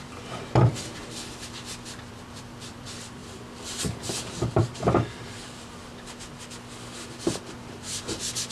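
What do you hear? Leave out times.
Cloth rubbing over the chrome of a vintage Beaver gumball vending mechanism in back-and-forth strokes, wiping on T9 to protect the chrome.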